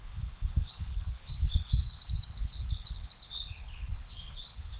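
A songbird singing a high, warbling phrase from about a second in until past the middle, over an uneven low rumble on the phone's microphone.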